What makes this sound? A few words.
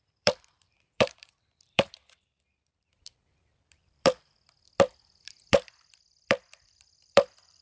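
mallet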